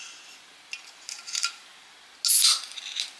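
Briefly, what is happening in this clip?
Aluminium drink can being opened by its ring-pull. A few light clicks of the tab come first.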